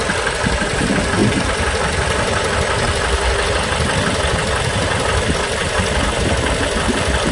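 2004 Mazda 3's four-cylinder engine idling steadily.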